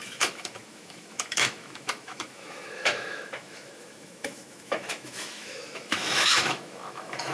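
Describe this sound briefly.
OO-gauge model steam locomotive running along sectional model track.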